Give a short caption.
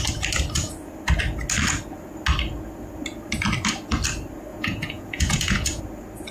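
Computer keyboard being typed on: irregular runs of quick key clicks with short pauses between them as a line of text is entered.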